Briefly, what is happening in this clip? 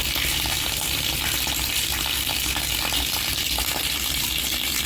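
Steady rain falling on wet ground and puddles: a dense, even patter of drops.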